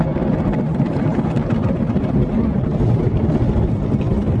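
Automatic car wash's spinning cloth brushes scrubbing and slapping against the car's windows and body, with water spray, heard from inside the cabin as a loud, steady, dense noise.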